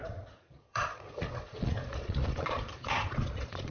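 A spoon stirring chopped vegetables, water and spice powders in an aluminium pressure cooker, with soft scrapes and a few clinks of the spoon against the pot. The stirring starts about a second in.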